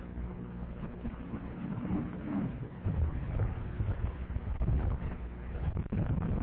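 Mini racing quadcopter's motors and propellers buzzing in flight. The pitch holds steady at first, then swoops up and down several times as the throttle changes, with wind rushing on the microphone.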